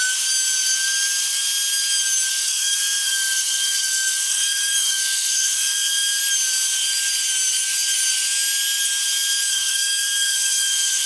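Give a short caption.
CNC router spindle driving a carbide insert 90° V-groove bit as it engraves plywood: a steady high-pitched spindle whine over the hiss of the bit cutting wood.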